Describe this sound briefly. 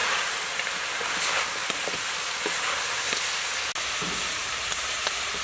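Quail and green onions sizzling in a hot wok while a wooden spatula stirs and turns them.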